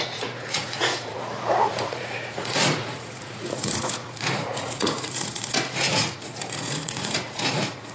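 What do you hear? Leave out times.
Hand saw cutting through a solid rubber lacrosse ball: uneven back-and-forth rasping strokes with sharp clicks scattered through them.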